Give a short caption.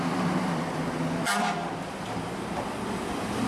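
Fire engine's diesel engine running as the truck pulls out.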